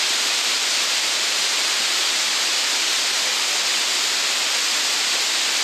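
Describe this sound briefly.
Fukuroda Falls, a large multi-tiered waterfall, rushing down its rock face in a steady, unbroken noise of falling water.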